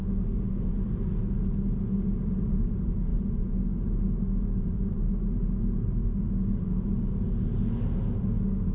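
Steady low road and engine rumble inside a Mazda Axela Sport's cabin while driving, with an oncoming truck swelling past about seven and a half seconds in.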